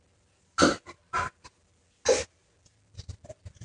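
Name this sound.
dog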